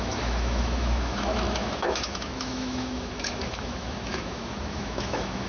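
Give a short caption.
Irregular light clicks and taps of a small metal carburetor being handled and worked onto its rubber intake boot, its parts knocking lightly together.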